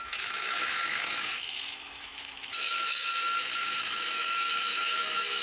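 A power tool cutting through a welded-in steel angle iron: a steady high whine over hiss. It drops away for about a second, one and a half seconds in, then picks up again.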